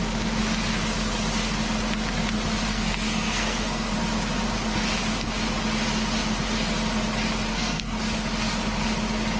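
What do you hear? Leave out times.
Beef sizzling steadily as it fries in a hot pan, over a constant low hum.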